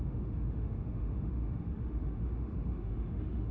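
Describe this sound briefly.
Steady cabin noise of an Airbus A220-300 in flight: an even, low rumble of airflow and the Pratt & Whitney PW1500G geared turbofan engines.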